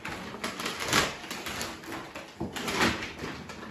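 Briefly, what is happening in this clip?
Wrapping paper crinkling and tearing as a large cardboard gift box is unwrapped by hand, with handling of the box. Irregular rustles.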